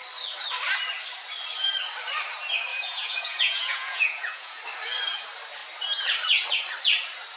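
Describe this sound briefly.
Birds chirping and calling: many short, high notes throughout.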